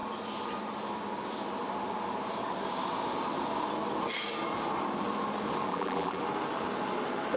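Ex-Toei 6000-series electric commuter train running past the platform: a steady, loud rumble of traction motors and wheels on the rails. A brief high-pitched squeal comes about four seconds in.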